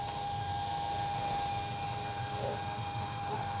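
Small electric fan running steadily, blowing air through a homemade solar air-heater collector: an even whirring hiss with a faint constant whine and low hum.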